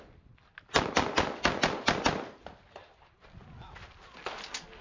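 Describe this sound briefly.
Competition pistol fired in about six quick strings of several shots each, with short pauses between strings.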